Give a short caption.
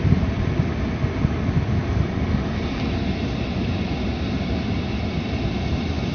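Steady low rumble and hiss inside the cabin of a 2018 Mercedes-Benz S560 idling with its 4.0-litre biturbo V8 while the suspension lift lowers the car.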